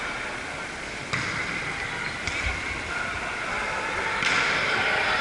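A volleyball being struck by hand in a sports hall: two sharp hits about three seconds apart, with a couple of lighter knocks, over a steady murmur of spectators.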